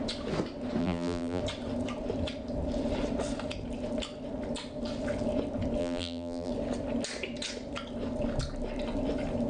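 Close-miked wet chewing and mouth sounds of someone eating buttery seafood, with many small smacks and clicks, over a steady low hum.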